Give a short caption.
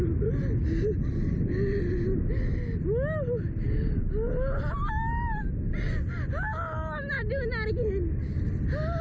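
Two girls moaning, wailing and squealing in fear on a reverse-bungee slingshot ride.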